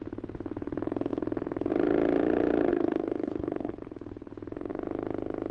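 Motorcycle engine running with a rapid, even beat. It gets louder and wavers in pitch about one and a half seconds in, fades briefly past the middle, then comes back up.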